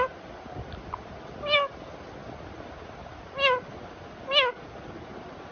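Pet green parakeet mimicking a cat's meow: four short meow calls, each rising then falling slightly, a second or two apart.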